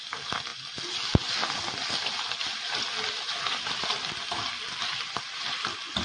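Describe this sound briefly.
Thin strips of marinated beef sizzling in hot oil in a stainless steel pan, stirred with a utensil that clicks and knocks against the pan.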